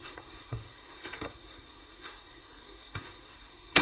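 Plastic latches of a Dell Latitude E7250 keyboard bezel clicking and snapping as the bezel is pried loose with a thin pick tool. The clicks are short and scattered, about half a dozen in all, and the loudest comes near the end.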